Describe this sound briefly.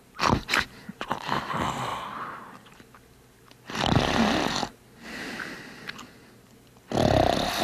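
Snoring.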